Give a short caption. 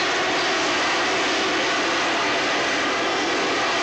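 Harrier jump jet's Pegasus vectored-thrust turbofan running steadily at high power as the jet hovers and moves slowly: a continuous jet rush with a whine.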